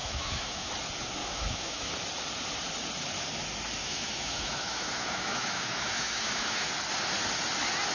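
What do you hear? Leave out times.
Waterfall crashing down onto rocks and into a shallow river pool.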